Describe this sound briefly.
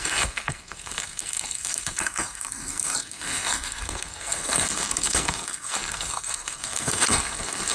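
Rustling and crinkling of something being handled close by.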